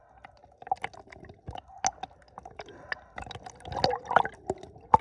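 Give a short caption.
Sea water sloshing and splashing around a camera at the surface.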